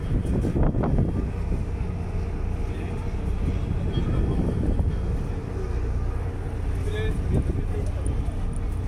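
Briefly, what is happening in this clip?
Steady low drone of a ferry's engines on the open deck, with wind on the microphone.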